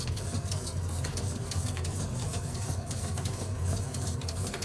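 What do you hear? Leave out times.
Wire whisk stirring gravy in a stainless steel saucepan, with quick irregular clicks of the wires against the pan over a steady low hum.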